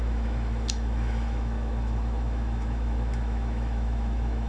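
A steady low hum of a running machine fills the room, with one small sharp click about a second in as a screwdriver bit snaps into its handle.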